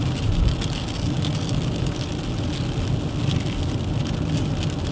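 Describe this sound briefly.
Steady engine and road noise of a Dacia Duster 1.3 TCe 4x4 driving.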